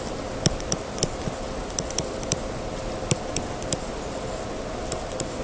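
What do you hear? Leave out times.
Stylus pen tapping and clicking on a tablet screen while handwriting, an irregular series of light ticks over a faint steady hum.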